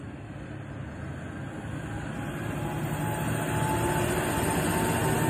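Multi-axle mobile crane driving past close by: engine and tyre noise growing steadily louder as it approaches, loudest in the last couple of seconds as it passes, with a thin steady whine over the engine note.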